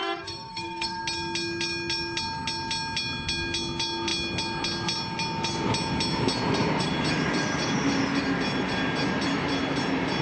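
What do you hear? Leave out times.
Level crossing's Westinghouse hybrid bell ringing in rapid, even strokes as the crossing activates.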